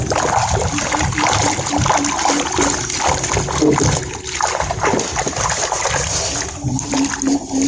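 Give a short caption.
Small fish splashing and flapping in the pocket of a lift net as it is raised from the water, with irregular spattering and trickling of water running off the mesh.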